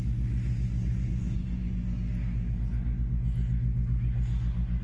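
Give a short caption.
Heavy engine running steadily: a loud low rumble with an even, rapid throbbing pulse.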